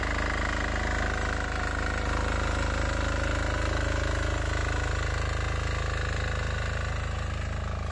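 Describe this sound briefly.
KisanKraft 300D power tiller's diesel engine running steadily under load as its rotary tines dig into the soil, with a rapid, even firing beat.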